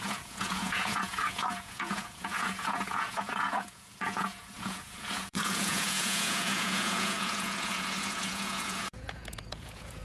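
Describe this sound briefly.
A metal ladle scraping and clattering in quick strokes while stirring a clay cooking pot over a wood fire.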